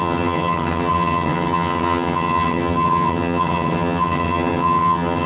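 Fire engine's reversing alarm beeping steadily, about one and a half beeps a second, over the low rumble of the truck's engine running as it backs up.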